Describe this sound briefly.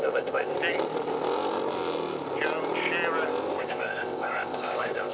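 Several 1000cc racing sidecar outfits' engines running and revving hard together, their pitches rising and falling.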